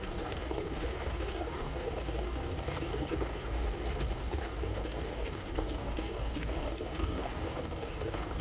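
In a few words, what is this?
waterfall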